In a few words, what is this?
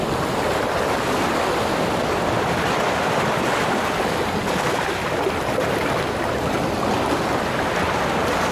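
water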